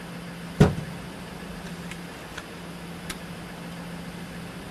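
A single heavy thump a little under a second in, over a steady low hum, with a few faint ticks afterwards.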